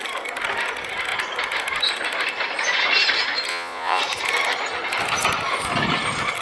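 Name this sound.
bicycle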